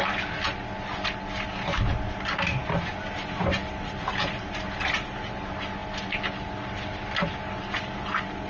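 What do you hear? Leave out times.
Stirring a grain mash in a plastic bucket mash tun: a slotted spoon knocking and scraping against the bucket.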